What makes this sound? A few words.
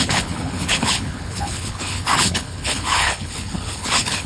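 water spray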